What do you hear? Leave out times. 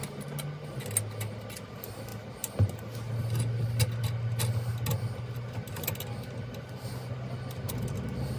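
Small metal parts clinking and clicking as a vintage bicycle saddle's clamp pieces, washers and nuts are handled and fitted onto its steel rails.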